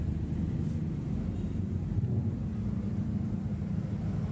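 A steady, loud, low-pitched rumble that keeps on without a break.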